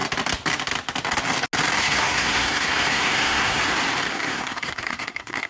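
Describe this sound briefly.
A string of firecrackers going off at close range.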